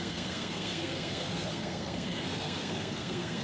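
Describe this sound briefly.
Steady, even hiss of background room ambience with no distinct event.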